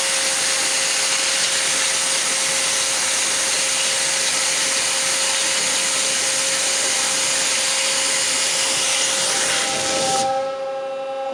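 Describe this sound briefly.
Waterjet cutter's high-pressure water stream cutting through a block of foam.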